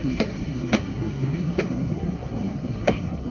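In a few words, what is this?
train coaches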